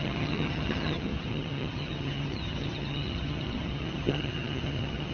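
Steady low vehicle rumble heard from inside a car cabin, with a few short bird chirps outside and one click about four and a half seconds in.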